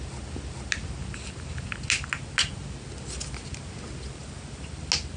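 Short, sharp plastic clicks from a small hinged plastic glitter case being handled and tapped while glitter is shaken out over slime. One comes about half a second in, a quick group of three a little after two seconds, and one more about four and a half seconds in.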